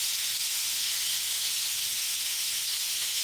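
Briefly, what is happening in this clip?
Chicken pieces and vegetable oil sizzling steadily on a hot tawa griddle.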